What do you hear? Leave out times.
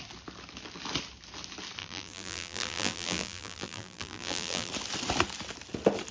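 Plastic courier bag and bubble wrap crinkling and rustling as a parcel is unwrapped by hand.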